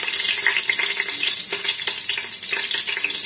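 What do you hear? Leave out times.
Cumin seeds and bay leaves sizzling in hot oil in a pressure cooker: a steady hiss with fine crackles.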